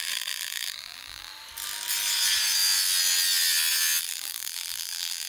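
Angle grinder with a cut-off disc cutting through steel rebar, a loud, continuous grinding hiss. About a second and a half in the cut lets up briefly and the motor's whine rises, then the disc bites again and cutting continues until the grinder stops suddenly at the end.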